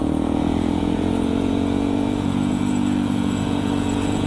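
Yamaha WR155R's single-cylinder engine running at a steady speed under way, with a low wind rumble on the microphone.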